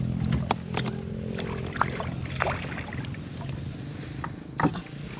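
Kayak on the water: scattered sharp knocks and clicks over a steady low hum, with a sharper knock about four and a half seconds in.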